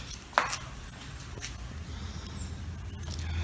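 A single sharp click a little under half a second in, then a low steady rumble that grows louder toward the end, with faint high chirps.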